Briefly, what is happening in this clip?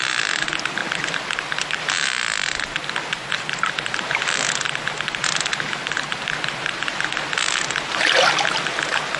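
Hydrophone recording of a baby sperm whale underwater: a constant rapid clicking, its echolocation.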